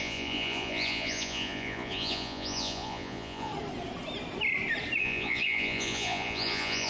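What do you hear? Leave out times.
Small birds chirping and calling.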